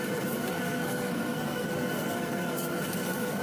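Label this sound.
jet engine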